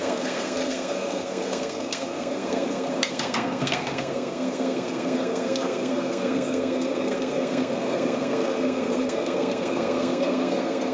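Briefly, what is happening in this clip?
A cooked mud crab being rinsed and pulled apart by hand in a basin of water, with small splashes and scattered sharp shell clicks, over a steady kitchen hum.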